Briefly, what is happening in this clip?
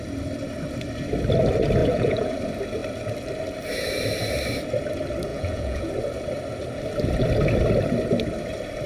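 Scuba diver breathing through a regulator underwater: each breath is a rumbling, gurgling rush of exhaled bubbles, the loudest sound.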